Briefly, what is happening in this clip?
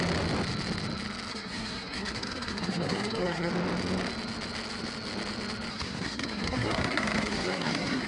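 SK450KK2 quadcopter's motors and propellers humming in flight, the pitch wavering up and down as the throttle changes.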